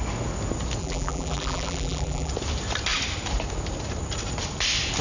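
Steady high-pitched chorus of insects. Over it come a few light rustles and snaps as a bonobo moves over leaf litter and sticks, the loudest a brief crunch about four and a half seconds in.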